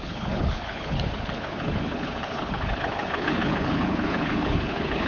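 Land Rover Defender 90 engine running as the vehicle pulls up close and idles. The engine note comes through clearly and steadily from about halfway in, with wind rumbling on the microphone.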